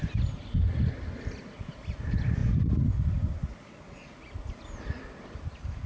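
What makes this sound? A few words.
outdoor ambience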